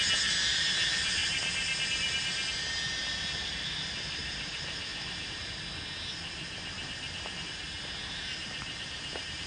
桃米溪, 桃米里 Puli Township - Walking along beside the stream
Walking along beside the stream, Cicadas sound, Dogs barking, Brook
Zoom H2n MS+XY